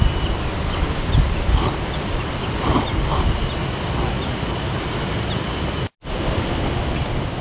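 Wind rushing and buffeting on the microphone, a steady noisy wash with a fluttering low rumble, with a few short faint sounds about one to three and a half seconds in. The sound cuts out completely for a moment about six seconds in.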